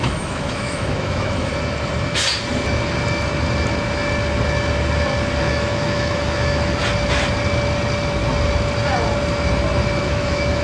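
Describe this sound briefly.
Bus engine, gearbox and road noise heard from inside the moving bus.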